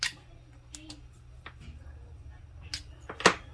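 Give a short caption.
Small plastic clicks and taps as a barrel-plug DC power lead and its interchangeable plug tips are handled and fitted together, about a dozen sharp clicks.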